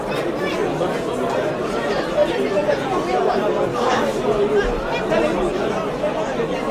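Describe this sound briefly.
Indistinct chatter of many voices from spectators around a football pitch, with no single voice standing out.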